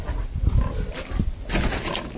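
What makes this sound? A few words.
pig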